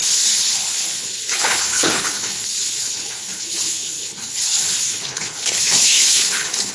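Salt pouring from a plastic bag into a glass of water: a steady hiss of falling grains that swells and fades, with the plastic bag rustling and a few light knocks.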